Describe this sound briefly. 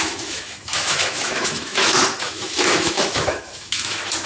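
A Labrador dosed with apomorphine to make it vomit, head down over its vomit on newspaper, making irregular wet mouth and throat noises in short uneven bursts.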